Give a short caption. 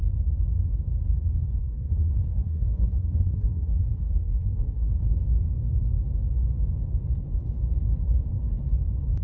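Steady low rumble of a car driving, heard from inside the cabin: engine and tyre road noise.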